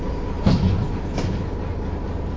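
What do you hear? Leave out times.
Büssing DE double-decker bus's diesel engine running steadily.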